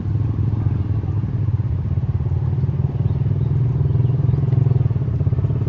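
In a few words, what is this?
engine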